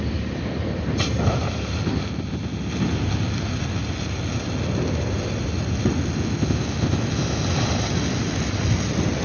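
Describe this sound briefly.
Dragon Fire novelty fountain firework burning, its dragon's mouth spewing a jet of flame with a steady rushing hiss.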